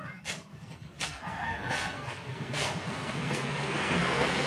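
A rooster crowing in the background near the start, with a few light clicks. A steady noise with a low hum swells towards the end and becomes the loudest sound.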